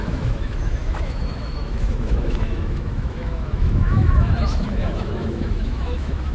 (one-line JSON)
{"title": "hilden, schulzentrum", "date": "2008-04-19 10:44:00", "description": "schulgebäude und schueler mittags, gang zur bushaltestelle\nproject: :resonanzen - neanderland soundmap nrw: social ambiences/ listen to the people - in & outdoor nearfield recordings", "latitude": "51.17", "longitude": "6.93", "altitude": "56", "timezone": "Europe/Berlin"}